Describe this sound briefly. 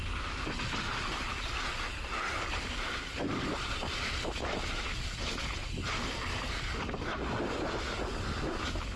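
Wind buffeting a handlebar-mounted action-camera microphone during a fast mountain-bike descent, over the rolling noise of knobby tyres on dirt and gravel. Frequent knocks and rattles come from the bike and suspension hitting bumps and ruts.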